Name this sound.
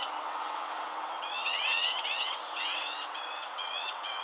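animal calls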